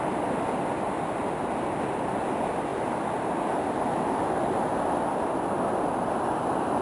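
Muddy river in flood rushing past, a loud, steady rush of turbulent water.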